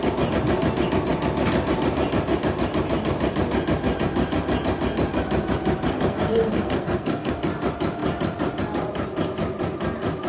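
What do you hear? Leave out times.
CNY E960 computerised embroidery machine stitching a design, its needle running in a fast, even clatter.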